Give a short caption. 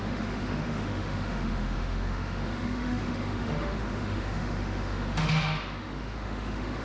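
Kubota mini excavator's diesel engine running with a steady drone.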